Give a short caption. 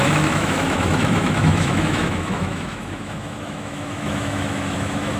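Diesel engines running.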